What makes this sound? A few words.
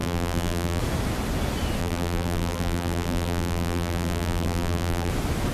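noise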